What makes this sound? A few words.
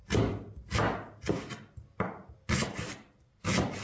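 knocking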